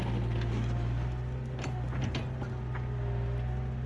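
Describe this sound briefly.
Yanmar B37 mini excavator digging: its diesel engine runs steadily under hydraulic load, while the bucket scrapes and crunches through stony dirt in many sharp clicks and knocks.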